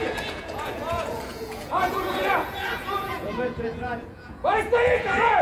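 Young footballers' voices calling and shouting across the pitch during play, several at once, with a louder shout about four and a half seconds in.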